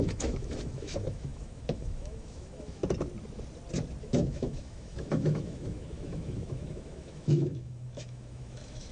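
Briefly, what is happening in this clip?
Knocks and clunks of a man moving about in a small fishing boat and taking up a fishing rod, over a steady low rumble.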